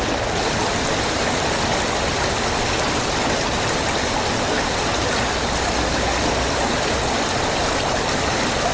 Joneliškės, Lithuania, river Viesa
small river Viesa under the bridge
Utenos rajono savivaldybė, Utenos apskritis, Lietuva, 1 May